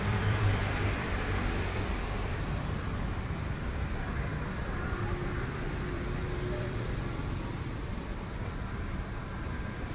Beitou, Taipei City - Next to the park
in the niu-rou-mian shop, Next to the park, Traffic Sound, Binaural recordings, Zoom H4n + Soundman OKM II